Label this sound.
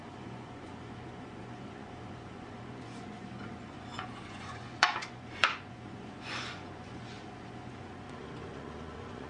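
frying pan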